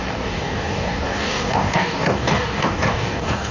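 A quick run of about six sharp knocks over about a second and a half, a hard object striking something solid, over a steady background din.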